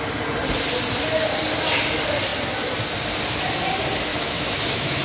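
Steady hissing workshop noise with faint voices in the background, swelling about a second in.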